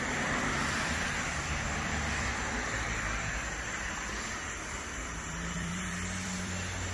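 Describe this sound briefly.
Road traffic: cars passing, a steady hum of engines and tyres that swells and fades a few times.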